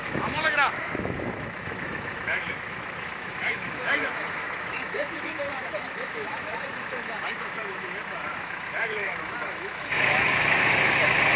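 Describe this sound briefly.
Backhoe loader's diesel engine running steadily.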